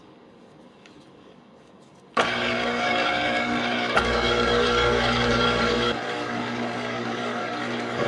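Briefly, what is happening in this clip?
Metal clicks and clanks as a stainless steel bowl and dough hook are fitted onto a commercial planetary stand mixer.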